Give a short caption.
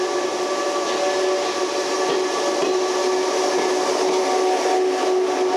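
A Kumoya 145 and Kuha 117 deadhead electric train moving slowly past, its onboard equipment humming with a steady mix of held tones over rolling wheel noise.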